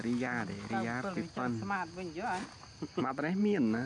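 A man's voice in several short, wavering phrases over a steady, high-pitched drone of insects.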